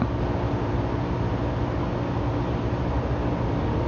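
Steady low machine hum with a hiss of noise over it, unchanging in level, with one faint click just after the start.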